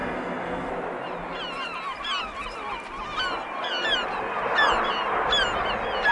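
The Avro Vulcan's four Olympus jet engines give a steady roar overhead, swelling again about four and a half seconds in. Over it, from about a second in, birds give many short, hooked squawking calls several times a second.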